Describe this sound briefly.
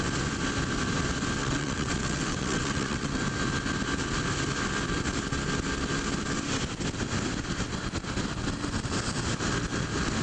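Honda CG 150 Fan motorcycle's single-cylinder four-stroke engine running at steady highway cruising speed, heard from a camera on the bike, mixed with heavy wind rush on the microphone.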